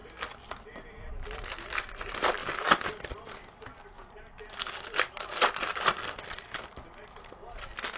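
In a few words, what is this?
card pack wrapper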